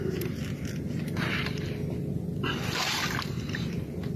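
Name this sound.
water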